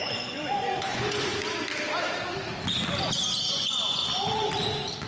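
Basketball bouncing on a hardwood gym floor, with rubber-soled sneakers squeaking on the court in short, high-pitched squeaks several times over.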